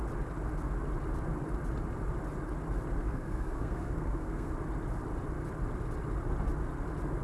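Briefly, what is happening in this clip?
Honda Fit cruising on an expressway, heard from inside the cabin: a steady low rumble of road, tyre and engine noise.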